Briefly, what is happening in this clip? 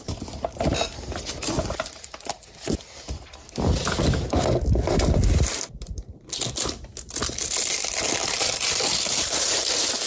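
Cardboard shipping box being opened with a utility knife: blade slicing packing tape and cardboard, tape tearing and cardboard crinkling, with irregular knocks of the box on a wooden table.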